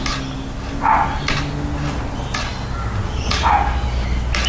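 A dog barks twice, about a second in and again near four seconds, with a few light clicks from thin wires being twisted by hand.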